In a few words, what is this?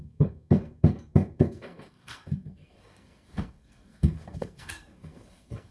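hammer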